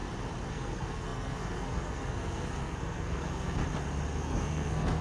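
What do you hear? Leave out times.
Steady drone of an engine running.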